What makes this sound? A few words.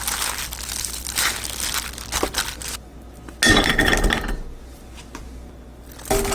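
plastic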